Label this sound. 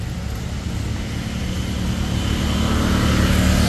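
vehicle engine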